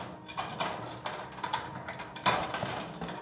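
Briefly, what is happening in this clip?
Hand tin snips cutting Colorbond steel barge capping flashing, notching it around the ribs of Klip Lok roof sheets: a string of irregular sharp snips and clicks, with the thin sheet steel rattling and clanking as it is handled.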